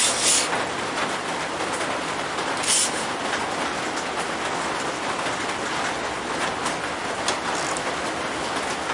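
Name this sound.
background noise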